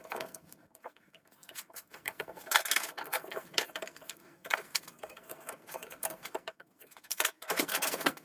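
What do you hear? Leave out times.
Screwdriver prying and scraping at the stacked steel laminations of a small transformer clamped in a bench vise, working them loose.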